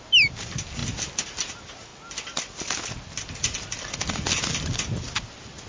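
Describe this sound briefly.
Oriental magpie-robins.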